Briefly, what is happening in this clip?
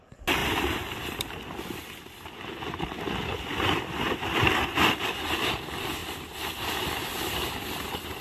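Dry hay being stuffed by hand into a woven plastic sack.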